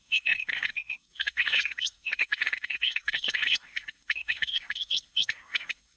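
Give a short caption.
Quail calling loudly: many short, sharp chirping calls in quick runs, several overlapping, with the female's 'kirak' call mixed in with the males' calls.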